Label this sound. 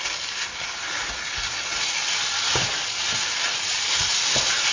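frying pan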